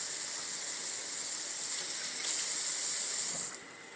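Water running from a kitchen tap into the sink for washing, a steady hiss with a brief dip about two seconds in, shut off abruptly near the end.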